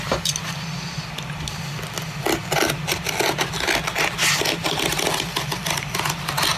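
Hand tools working a leather shoe's bottom during heel and sole removal: quiet, irregular snipping, scraping and clicking that grows busier about two seconds in.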